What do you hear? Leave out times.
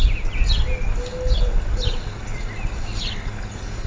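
Garden birdsong: many short, high, falling chirps.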